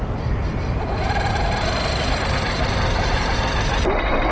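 Axial SCX10 III 1/10-scale RC crawler's electric motor and geartrain whining under load as it climbs a sand bank, with its tyres churning through loose sand. A steady whine comes in about a second in over a low rumble.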